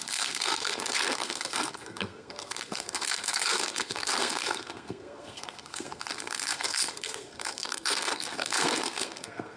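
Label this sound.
card pack wrapper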